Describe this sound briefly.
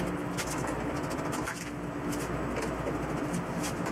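Scattered light clicks and knocks from handling a partly dismantled LCD TV and its small parts by hand, a handful of times, over a steady background hum.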